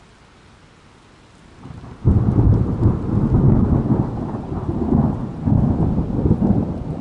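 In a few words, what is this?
rumble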